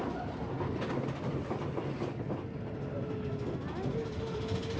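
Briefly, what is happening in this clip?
Mine-train roller coaster cars running along a steel track: a loud, continuous rattle and rumble of wheels over rails.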